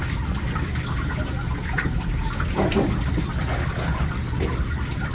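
Steady water trickling and running inside a vertical hydroponic growing tower as it circulates.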